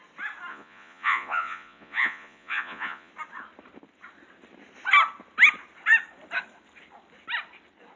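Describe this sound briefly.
Small poodles barking during rough play.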